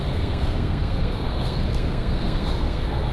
台灣高鐵台中站, Taiwan - Station hall
at the Station hall